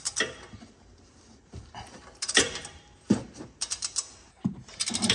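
Ratchet wrench on a 16 mm socket clicking in short runs of rapid clicks, stroke after stroke, as a rear brake caliper bracket bolt is worked loose.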